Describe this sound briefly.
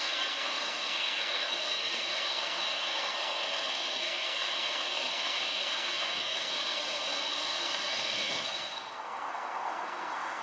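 Boeing 747-8F freighter's four GEnx turbofan engines running at taxi power: a steady high whine over a broad jet rush.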